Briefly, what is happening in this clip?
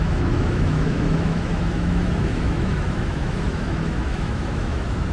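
Street traffic: a steady rumble of passing vehicle engines and tyres.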